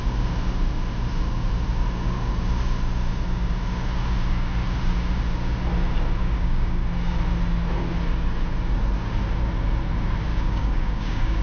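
BMW E46 320d's four-cylinder turbodiesel engine and road noise heard from inside the cabin while driving, a steady drone. The engine note drops back about seven and a half seconds in.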